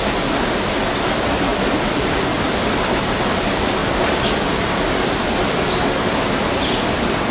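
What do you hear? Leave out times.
Small birds chirping over a steady outdoor hiss that changes abruptly several times.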